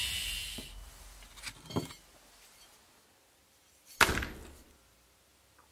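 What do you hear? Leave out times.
Steel bar stock handled with scattered knocks and scrapes.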